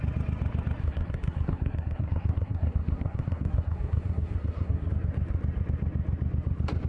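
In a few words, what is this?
motorcycle engine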